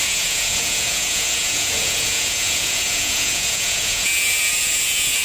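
Electric angle grinder with a thin cutting disc running at speed, cutting through a galvanised steel chain: a loud, steady hiss and whine that holds an even level throughout.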